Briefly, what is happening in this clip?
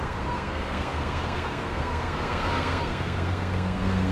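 City street traffic: motor vehicles running and passing.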